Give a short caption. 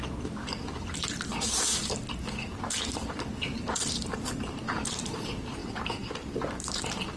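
Close-miked mouth sounds of eating: chewy beef-tendon meatballs and noodles being chewed with many small wet clicks and smacks.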